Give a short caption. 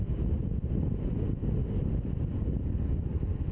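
Wind buffeting a handlebar-mounted camera's microphone on a fast road-bike descent: a loud, steady low rumble of rushing air.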